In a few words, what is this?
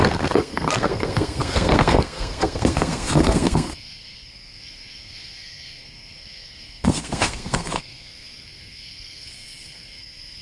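paper box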